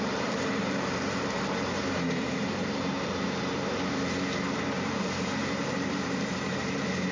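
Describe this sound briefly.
TYM T264 compact tractor's diesel engine running steadily at about 2,800 rpm, turning the PTO at 540 to drive a 5-foot Phoenix finish mower cutting grass.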